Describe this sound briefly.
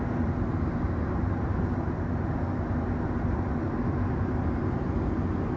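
Montreal Metro AZUR rubber-tyred train heard from inside the car as it pulls out of a station and runs through the tunnel.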